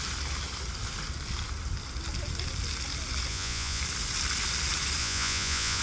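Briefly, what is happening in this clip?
Fountain jets spraying and splashing into the pool.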